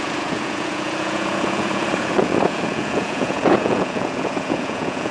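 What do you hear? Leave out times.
Buell XB9SX's air-cooled V-twin running at low speed behind a slow truck, heard from a camera clamped to the handlebars, with wind on the microphone.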